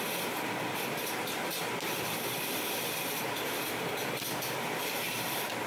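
Fingertips rubbing and scraping on the plastic body of a JioFi JMR540 pocket router while pushing a SIM card into its spring-loaded slot. Faint small clicks, and a sharper click near the end.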